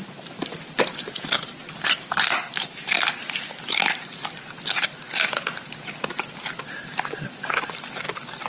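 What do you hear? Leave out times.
Giant schnauzer crunching and chewing raw carrot pieces: a run of sharp, irregular crunches.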